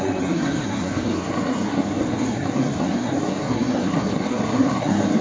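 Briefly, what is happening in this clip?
Steady low mechanical drone with a hum around a low-mid pitch and a constant noisy rumble, unchanging throughout, with no distinct clicks or knocks.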